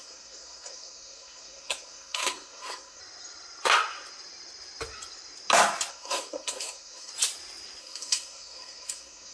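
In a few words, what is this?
chopping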